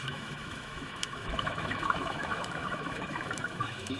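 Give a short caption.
Underwater ambience picked up by a diving camera: a steady, muffled wash of water noise with a faint droning hum.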